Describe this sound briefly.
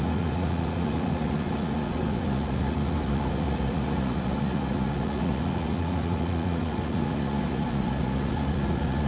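Towboat's diesel engines running at a steady low drone, with a constant hum.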